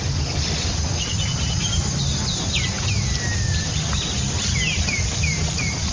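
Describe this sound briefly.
Outdoor ambience: a steady low rumble under a steady high hiss.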